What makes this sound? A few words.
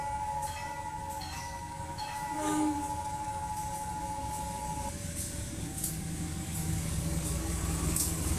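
train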